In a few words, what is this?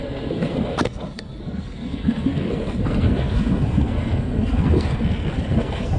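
wind and water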